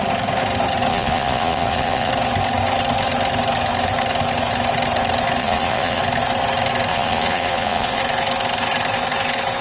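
Harbor Freight mini lathe running steadily with its motor hum and a fixed higher tone, taking a cut of about 20 thousandths down the outside of a metal clevis blank.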